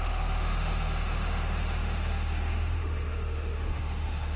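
Dodge Ram pickup truck's engine running steadily at low revs while the truck crawls slowly over slickrock. It is a low, even engine note with no revving.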